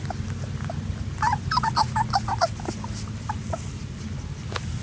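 Three-week-old Labrador puppies squeaking and whimpering in short, high little cries, a quick flurry of them about one and a half to three seconds in, with a single sharp click near the end.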